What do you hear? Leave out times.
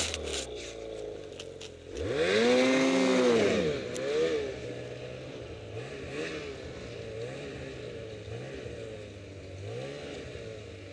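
Ski-Doo Summit X 800R E-TEC two-stroke twin snowmobile engine revving up and down again and again under the rider's throttle while riding through snow.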